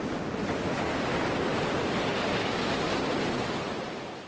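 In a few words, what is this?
rushing noise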